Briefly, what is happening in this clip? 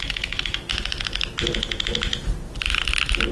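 Fast typing on a custom mechanical keyboard with Gazzew Boba U4T tactile switches, lubed and filmed, under Drop DCX keycaps.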